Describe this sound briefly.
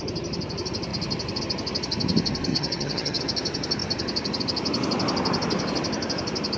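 Dense chorus of small calling frogs and insects.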